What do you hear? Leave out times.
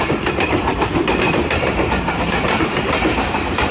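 A GE GEU-20 diesel-electric locomotive's horn finishes one blast.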